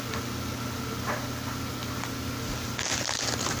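Toy packaging crinkling as it is handled, starting about three seconds in, after a quiet stretch with a steady low hum and a few faint ticks.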